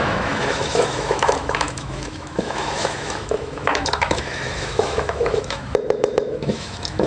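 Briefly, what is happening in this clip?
Wooden spoon stirring a wet puffed-rice chatpate mix in a metal pot: irregular scraping and clacks of the spoon against the pot.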